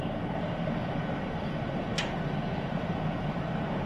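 Steady low background rumble, with a single sharp tick about two seconds in.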